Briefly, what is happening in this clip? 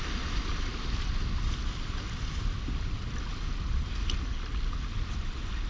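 Rushing river water and small waves splashing against the hull of a loaded canoe running a rapid, with wind buffeting the microphone as a steady low rumble.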